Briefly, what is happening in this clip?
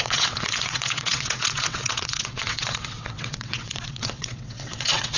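Foil booster-pack wrapper crinkling and tearing as it is pulled open by hand.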